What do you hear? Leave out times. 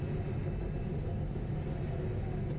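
Caterpillar 973C track loader's diesel engine running steadily under load while the machine pushes dirt, heard from inside the cab.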